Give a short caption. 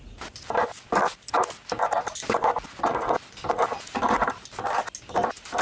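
Hand-handling noises while unboxing and assembling a machine.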